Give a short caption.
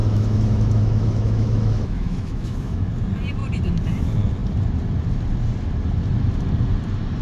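Cabin noise in a moving fifth-generation Toyota Prius hybrid on a wet road: road and tyre noise with the petrol engine's drone coming through into the cabin.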